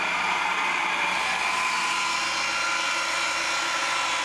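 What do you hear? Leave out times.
Homemade multi-blade circular sawmill running and ripping a log lengthwise: the steady loud whine of the spinning saw blades mixed with the noise of cutting wood.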